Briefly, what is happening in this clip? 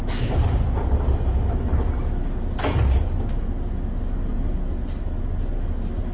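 Pneumatic sliding doors of a JR West 103 series electric train closing.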